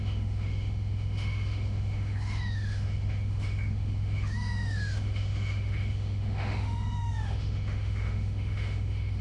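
Kittens mewing: three high, thin mews at about two and a half, four and a half and six and a half seconds in, each falling in pitch at the end, over a steady low hum.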